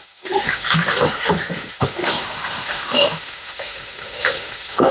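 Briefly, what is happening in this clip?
A kitchen knife chopping garlic cloves on a bamboo chopping board.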